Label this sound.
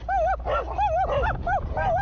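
dog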